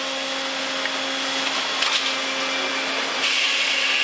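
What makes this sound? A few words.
sawmill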